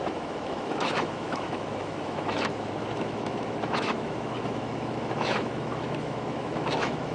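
1997 Land Rover Discovery running steadily through deep snow, heard from inside the cabin. A short swish comes about every second and a half from the windshield wipers sweeping.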